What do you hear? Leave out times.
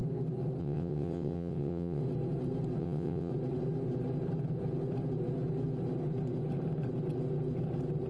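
E-bike with a TOSEVEN DM01 mid-drive motor riding on pavement on knobby fat tyres: a steady rolling rumble with a low, even hum.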